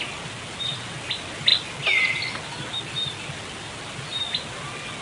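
Scattered short, high chirps over a steady low background rumble, with one louder swooping call about one and a half seconds in.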